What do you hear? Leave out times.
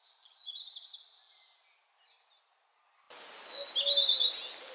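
Birdsong from a nature recording: a few faint high chirps.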